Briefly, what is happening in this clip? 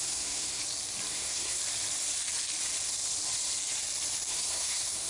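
Lamb leg and beef fillet searing in hot oil in frying pans, sizzling steadily, with a few light clicks of metal tongs on the pans.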